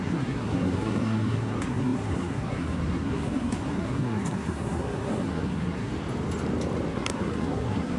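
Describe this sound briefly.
Steady low engine hum.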